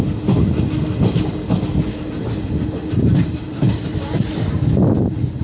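Passenger train coach wheels clattering over the track joints, an irregular run of knocks, as the train pulls out of a station, heard from the open coach doorway.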